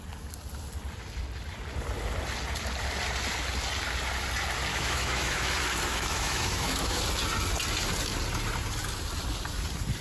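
Subaru Forester driving slowly past on a muddy trail: tyres churning through wet mud and dry grass brushing along the body over a low vehicle rumble. It grows louder as it draws close and passes, then fades slightly as it pulls away.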